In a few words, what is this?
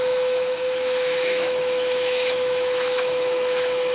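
vacuum cleaner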